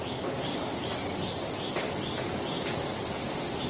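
A cricket chirping faintly and steadily, a short high chirp a little over twice a second, with a light tap or two of chalk on a blackboard.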